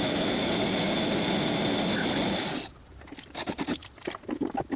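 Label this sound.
lathe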